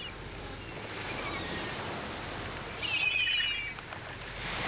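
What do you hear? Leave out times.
Ocean surf washing in on the shore, rising and falling in slow swells.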